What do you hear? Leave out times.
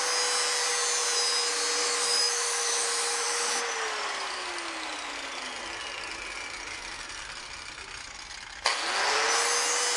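Angle grinder with a 40-grit flap disc grinding the cutting edge of a steel lawn mower blade in a sharpening touch-up. The motor whines up to speed under a grinding hiss.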